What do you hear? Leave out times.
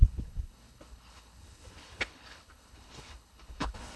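A heavy TPE sex-toy torso being handled and moved on a table.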